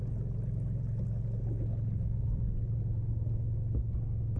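Boat's outboard motor running steadily at low speed, a continuous low hum and rumble, with a couple of light knocks near the end.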